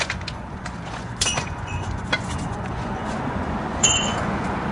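Steady outdoor background noise with a low rumble, broken by a few sharp clicks and knocks, the loudest about four seconds in.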